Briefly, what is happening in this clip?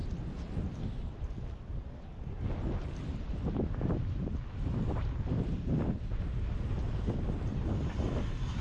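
Wind buffeting the microphone on an open chairlift.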